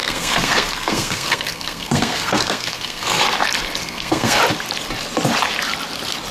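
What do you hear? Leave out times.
Raw chicken breasts being kneaded by a gloved hand in an oily marinade in a stainless steel bowl: irregular wet squishing and slapping, with a few sharper clicks.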